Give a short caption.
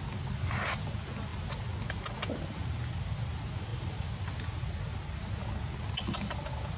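Steady high-pitched drone of an insect chorus over a low rumble, with a few faint clicks and taps scattered through it.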